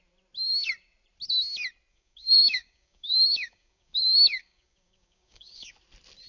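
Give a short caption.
Golden eagle chick begging.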